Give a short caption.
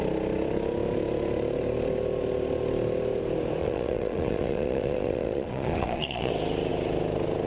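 Go-kart engine running hard around a lap, heard from the driver's seat, its pitch rising and falling again and again as the kart speeds up and slows for corners.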